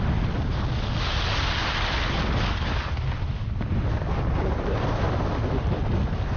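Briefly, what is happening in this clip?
Wind buffeting the microphone of a skier running downhill at speed, a steady low rumble.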